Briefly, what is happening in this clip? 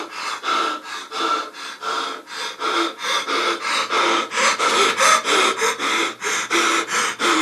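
A man panting hard through an open mouth.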